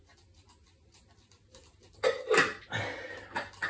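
A man gulping water from a sports bottle, the swallows faint, then a loud breathy "ahh" after the drink about two seconds in, followed by hard breathing and a few clicks of the bottle being handled and closed.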